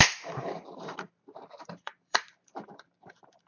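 Plastic clips of a roll-off motocross goggle snapping into place as the outside cover is pushed on: two sharp clicks about two seconds apart, with scraping and rubbing of the plastic frame being handled in between.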